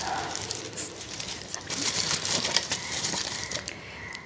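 Plastic wrapping crinkling and rustling as a mixer-grinder jar in its plastic bag is handled and lifted out of a cardboard box, with many small clicks and crackles.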